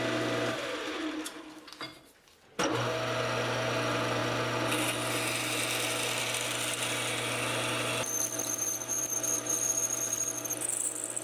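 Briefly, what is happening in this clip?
Metal lathe running steadily as it turns steel stock.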